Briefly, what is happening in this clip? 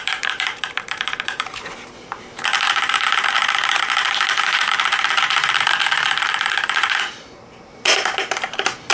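Keychron K4 Version 2 mechanical keyboard with brown (tactile) switches being typed on, keys clacking in quick runs. A few short pauses break it up.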